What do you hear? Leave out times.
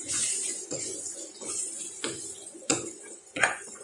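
Onion masala with freshly added ground spices sizzling in oil in a non-stick wok as it is stirred with a silicone spatula, with soft scrapes and taps of the spatula against the pan.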